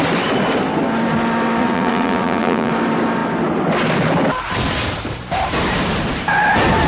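Car crash and explosion sounds: a dense, loud rumble with a steady hum through the first few seconds, then a sudden new crash about four seconds in.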